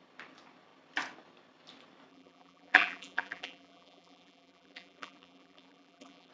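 Sounds of eating with the fingers from a banana leaf: scattered sharp clicks and wet smacks of hand and mouth working the rice and curry. The loudest comes about two and a half seconds in, followed quickly by a few smaller ones.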